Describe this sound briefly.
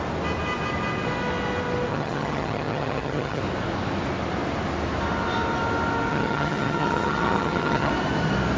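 Emergency vehicle siren wailing.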